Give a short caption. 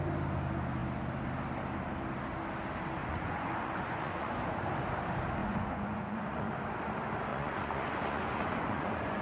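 A McDonnell Douglas MD-11 freighter's three jet engines running as it taxis: a steady jet roar.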